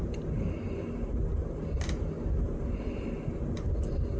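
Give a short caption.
Light handling noise from a laptop blower fan's plastic housing being picked at and set down: a few soft clicks.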